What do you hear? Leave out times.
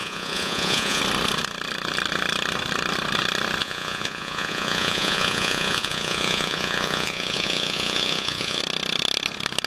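Several racing lawn tractor engines running hard at once.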